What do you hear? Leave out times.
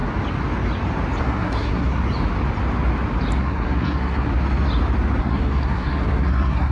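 Steady street traffic noise.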